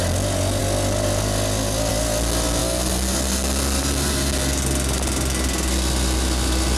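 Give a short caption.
Beaver amphibious ATV's Villiers 9E two-stroke single-cylinder engine running while the machine is driven, its pitch rising and falling with the throttle.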